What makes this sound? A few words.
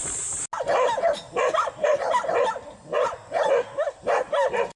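animal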